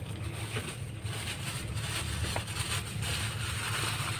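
Kittens eating dry kibble, with faint scattered crunches over a steady low hum.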